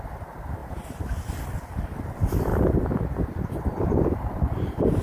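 Wind buffeting the microphone outdoors: an uneven low rumble that gusts and eases, with no machine running.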